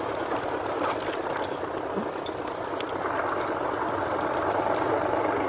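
Heavy towing vehicle's engine running steadily under load while it drags a sunken WWII StuG III assault gun hull out of swamp mud. A low hum grows stronger about halfway through.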